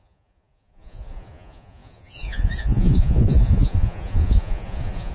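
Wind buffeting the microphone, a low gusting rumble that sets in about two seconds in. Over it a bird chirps in a quick series of high, short, falling notes, about two a second.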